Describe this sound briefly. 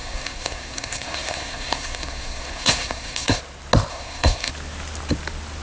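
Sharp woody chops as a chaga conk is hacked off a birch trunk.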